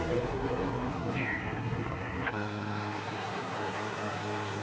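B-double truck's diesel engine running amid loud rumbling noise; about halfway the deepest rumble eases and a steady low engine hum stands out.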